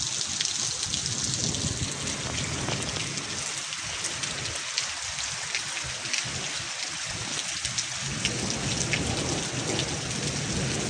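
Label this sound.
rain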